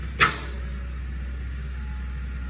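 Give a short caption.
Hitachi ZX110 excavator's diesel engine running with a low steady rumble.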